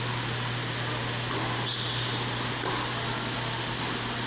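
Steady low hum of an indoor tennis hall's ventilation, with a few sharp racket-on-ball strikes during a rally, the loudest about two and a half seconds in, and a brief high squeak about one and a half seconds in.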